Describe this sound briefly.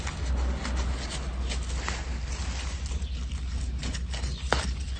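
Soft rustling and scratching as fingers work potting soil and brush the leaves of a potted plant, in scattered small clicks, over a steady low hum.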